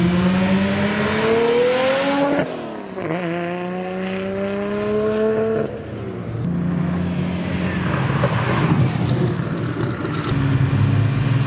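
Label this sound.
car engine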